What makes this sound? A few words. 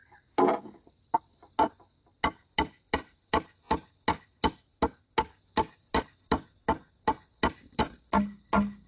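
chopping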